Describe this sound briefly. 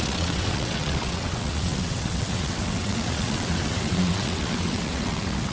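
Road traffic on wet asphalt.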